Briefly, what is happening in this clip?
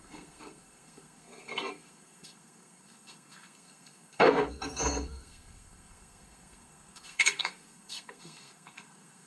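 Scattered metal clanks and knocks from hand tools and parts against an engine block being torn down on an engine stand.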